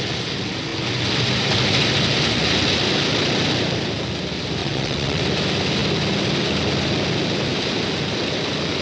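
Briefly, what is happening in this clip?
A Vickers Wellington bomber's radial piston engines running steadily on the ground with propellers turning, on their first run after the aircraft was built.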